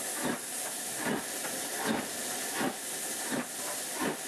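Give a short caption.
Steam locomotive No. 1744, a Gresley N2 0-6-2 tank engine, hissing steam.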